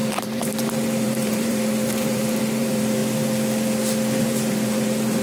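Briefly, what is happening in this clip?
Steady electric motor hum, as from a wall exhaust fan running, holding one even pitch throughout.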